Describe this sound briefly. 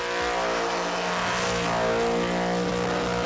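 A burnout car's engine held at high revs with the tyres spinning and squealing.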